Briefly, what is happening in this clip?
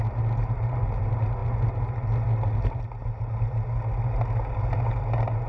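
Steady, loud rumble of wind and road vibration picked up by a handlebar-mounted GoPro Hero 4 on a moving bicycle, with a few faint clicks.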